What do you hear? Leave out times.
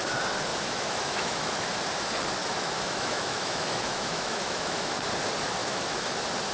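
Steady rush of water from a rocky rainforest creek and waterfall.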